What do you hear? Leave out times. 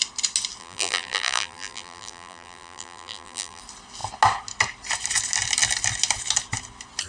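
Clicks, knocks and scrapes of a laptop's metal bottom cover being fitted and pressed into place by hand.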